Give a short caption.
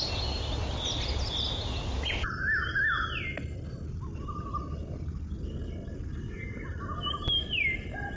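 Many small birds chirping and twittering in quick, overlapping calls.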